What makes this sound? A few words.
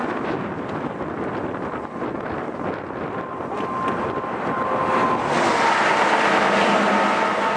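wind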